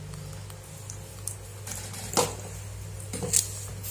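Baby monkeys eating: a few brief wet smacks and clicks, the loudest about two and a half seconds in, over a steady low hum.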